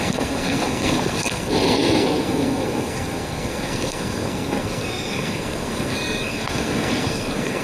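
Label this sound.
golf putt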